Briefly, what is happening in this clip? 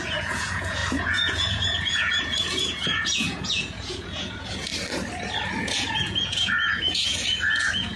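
Birds calling and chirping: repeated short call notes.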